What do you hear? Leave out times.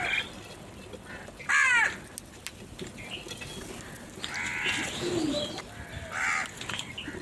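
A flock of house crows cawing.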